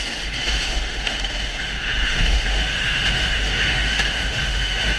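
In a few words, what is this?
motorcycle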